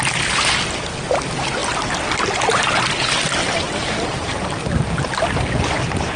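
Shallow marsh water sloshing and splashing as people wade and scoop through it, with small scattered splashes and a brief louder splash or rustle at the very start.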